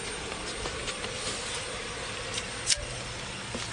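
Steady background noise of a vehicle running, picked up by a police body-worn camera, with rustling and a few light clicks as a seat belt is handled; the sharpest click comes about three seconds in.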